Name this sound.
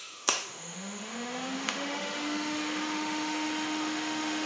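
electric motor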